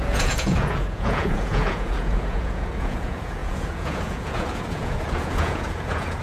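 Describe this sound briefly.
Heavy lorries driving over a railway level crossing one after another: diesel engines running as they pass close by.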